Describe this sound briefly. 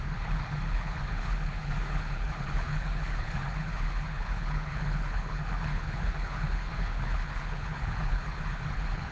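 Yamaha FZ6's inline-four engine running steadily at highway cruising speed, mixed with constant wind rush over the microphone: a low drone under an even hiss, with no change in speed or gear.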